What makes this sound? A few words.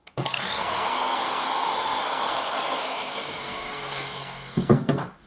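mitre saw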